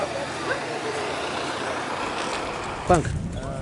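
Steady roadside traffic noise from a motor vehicle, with a voice breaking in briefly about three seconds in.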